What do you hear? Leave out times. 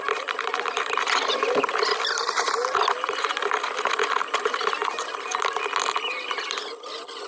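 Metal tool scraping and picking broken back-glass fragments and adhesive off an iPhone 13 Pro Max's frame.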